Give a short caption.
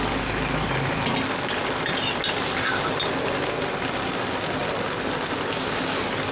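Shrimp curry sizzling in a wok: a steady frying hiss.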